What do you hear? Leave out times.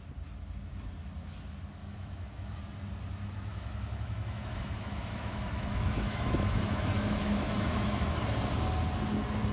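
Class 66 diesel locomotive approaching and passing.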